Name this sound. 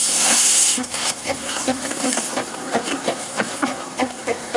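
steam locomotive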